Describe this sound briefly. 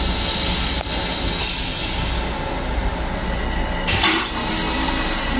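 Running noise of a Long Island Rail Road M7 electric multiple-unit railcar heard in its restroom: a steady low rumble.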